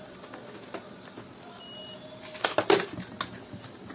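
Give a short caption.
Scattered light clicks and taps of hands handling the opened hand mixer's plastic housing, wires and test leads.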